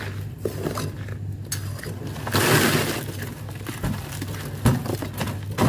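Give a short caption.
Wet concrete with gravel sliding out of a tipped wheelbarrow into wooden formwork.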